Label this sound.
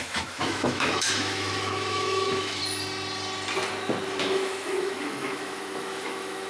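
elevator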